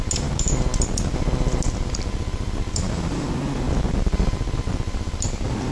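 About ten sharp, irregular clicks of a computer mouse, the loudest about one and a half seconds in, with a pause in the middle, over a low steady background hum.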